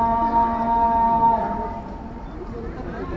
Hadj Ali Mosque, Mumbai, Maharashtra, Inde - Hadj Ali